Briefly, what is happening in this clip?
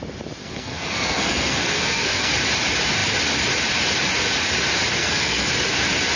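N700-series Shinkansen running through a station at speed. A low, uneven rumble comes first.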